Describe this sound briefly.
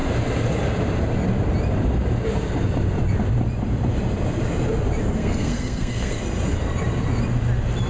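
Double-stack intermodal container well cars rolling past at track side. Steel wheels keep up a steady rumble on the rail.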